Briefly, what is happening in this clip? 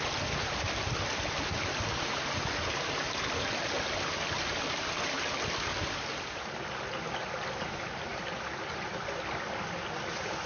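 Shallow stream flowing over rocks.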